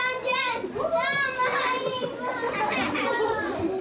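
Children's high-pitched voices calling out loudly in long, drawn-out syllables, one after another.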